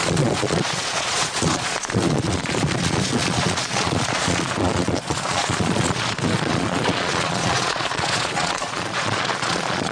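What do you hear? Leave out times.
Dense crackling and rustling of recyclable waste, such as plastic packaging and paper, being crumpled and handled, with many small clicks and knocks.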